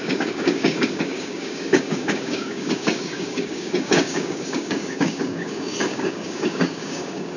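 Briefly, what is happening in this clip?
Passenger train running on the rails, heard from inside a carriage: a steady rumble of wheels on track with frequent, irregular clicks and knocks.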